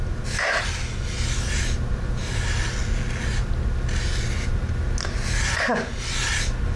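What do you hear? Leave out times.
Fingertips rubbing and tracing over sandpaper letter cards, with a few sharp knocks as cards are set down on the table.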